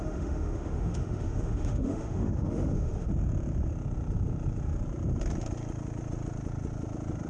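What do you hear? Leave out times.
Beta Xtrainer's two-stroke dirt bike engine under way on a trail, revving up and down with each throttle change, with clatter from the bike.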